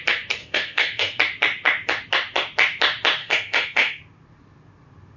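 Praying-hands percussion massage: the therapist's palms, pressed together, strike rapidly on the client's head, each stroke a sharp clap as the hands smack together. About twenty strokes come at roughly four a second, then stop a little more than a second before the end.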